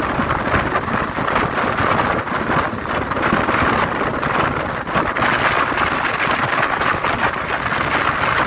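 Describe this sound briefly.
Indian Railways passenger train running at speed, heard from the side of the coach: a steady rush of wind and wheel-on-rail running noise, with wind on the microphone.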